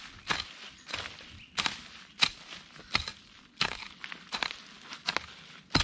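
Axe chopping down into the ground to dig out a spring bamboo shoot, with evenly paced strikes about every two-thirds of a second, around nine in all.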